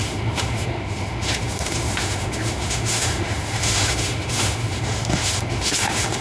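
Fingers handling and shuffling a few polymer 5 ringgit banknotes: faint rustling with light clicks, and a couple of sharper snaps near the end.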